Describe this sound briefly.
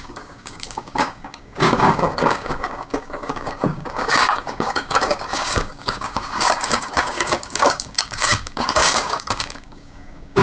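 Trading card pack wrappers and packaging being torn open and crinkled by hand, in irregular rustling, crackling spells with sharp clicks.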